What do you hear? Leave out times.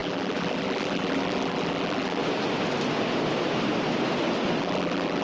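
Rushing water of a forest stream or cascade.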